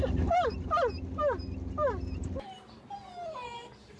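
A big dog whining excitedly in a quick run of about five short cries, each falling in pitch, over the steady rumble of an open car driving. About two and a half seconds in, the car sound cuts off and softer, gliding dog whimpers follow.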